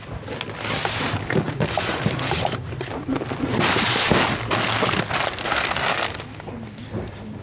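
Plastic-wrapped packets of dried rice vermicelli crinkling as they are handled and taken from cardboard boxes, with a few sharp knocks. The rustling is loudest about halfway through and dies down near the end.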